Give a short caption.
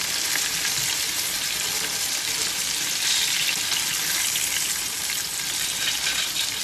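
Swai fillets sizzling and crackling steadily as they pan-fry in hot butter and oil, with occasional scrapes and taps of a spatula against the pan.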